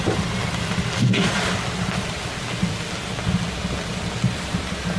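Chile-coated beef and pork steak sizzling steadily on a hot comal, with a short scrape of the metal spatula against the griddle about a second in.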